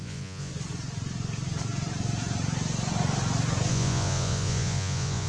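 A motor vehicle's engine running steadily, growing louder toward the middle and easing off a little near the end, as if passing by.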